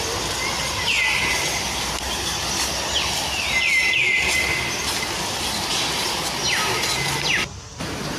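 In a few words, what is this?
bird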